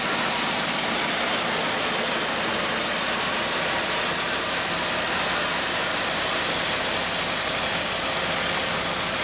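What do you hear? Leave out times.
Home-made wood chipper running, its engine driving the chipping drum.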